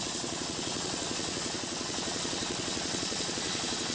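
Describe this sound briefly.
A band sawmill running steadily while a mahogany slab is fed by hand through the blade: a constant machine hum with the hiss of the cut on top.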